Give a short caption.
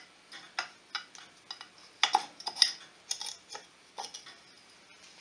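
Steel counterbalancer and crankshaft gears clinking and ticking against each other and the aluminium crankcase as the counterbalancer is set in and its gear meshed to line up the timing marks.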